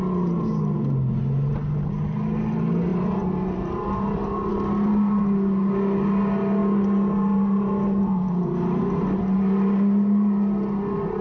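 RiMO electric go-kart's motor whining as the kart is driven round the track. Its pitch dips about a second in and then climbs again as the kart speeds up, over a rough low rumble.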